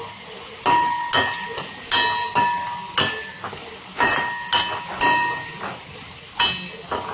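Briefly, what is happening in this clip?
Oil with curry leaves and onion sizzling steadily in a steel kadai.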